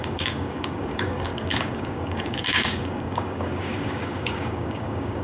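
Close-miked eating sounds: a string of sharp, crisp clicks and crunches from shrimp shells being peeled and bitten. The loudest cluster comes about two and a half seconds in.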